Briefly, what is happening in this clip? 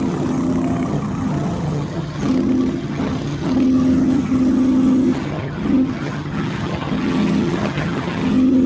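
Husqvarna TE510 enduro dirt bike's single-cylinder four-stroke engine, heard close up from the rider, revving up and down as the throttle is opened and rolled off through the trail's turns, with brief lulls where it backs off.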